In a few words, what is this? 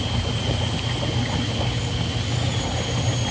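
ambience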